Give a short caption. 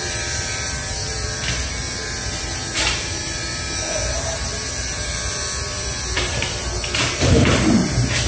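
Electric dog grooming clippers fitted with a number 10 blade running with a steady buzz as they clip a schnauzer's coat.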